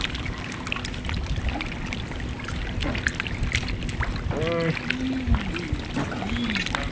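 Shallow seawater sloshing and splashing, with scattered small splashes over a steady low rumble.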